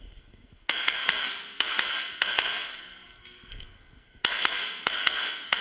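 Glock 34 9 mm pistol firing rapid shots in two quick strings with a short pause of about two seconds between them, each shot ringing in the reverberant indoor range.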